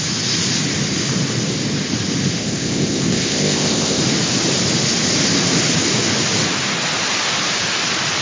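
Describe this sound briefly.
Steady hiss of air blowing out of a ceiling HVAC supply register.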